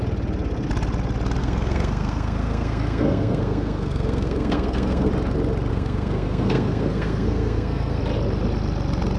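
Ford 3600 tractor engine running steadily as the tractor drives, with a few light knocks about four and a half and six and a half seconds in.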